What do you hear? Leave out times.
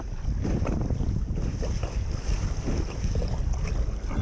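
Strong wind buffeting the microphone with a loud, steady rumble over choppy sea. Waves slap and splash against a kayak's hull as it is paddled through the chop.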